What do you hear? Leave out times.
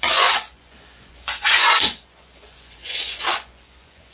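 Steel trowel scraping wet sand-and-cement mortar. First a run of scooping in a plastic bucket.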